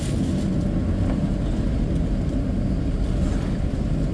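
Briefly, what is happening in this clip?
Steady low rumble inside the cabin of a Boeing 767-300 airliner rolling on the ground just after landing. It is the noise of the engines and the wheels on the runway.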